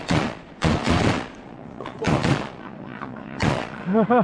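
A volley of about seven shotgun shots from several hunters firing at ducks, spread irregularly over about four seconds. Near the end comes a quick string of short quacks.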